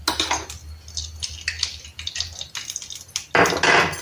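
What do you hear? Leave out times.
A metal spoon scraping and knocking against a hot kadai as ghee is spooned into it.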